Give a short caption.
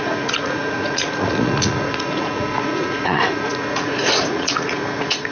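Close-miked eating sounds: chewing, lip smacks and small clicks as grilled fish and rice are eaten by hand, over a steady electrical hum.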